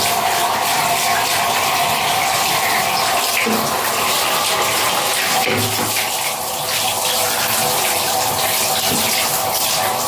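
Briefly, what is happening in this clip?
Handheld shower head spraying water over a small dog's wet coat onto a tiled floor: a steady hiss of running water. A few short, faint sounds come through over the water.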